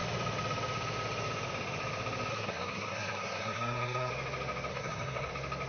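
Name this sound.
truck engine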